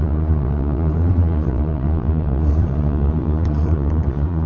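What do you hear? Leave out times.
Steady low rumble of road and engine noise inside a moving car's cabin, with a few faint ticks scattered through it.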